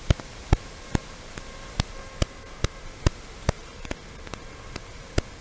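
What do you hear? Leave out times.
Static hiss from an analog FPV video receiver's audio channel, recorded by the goggles' DVR.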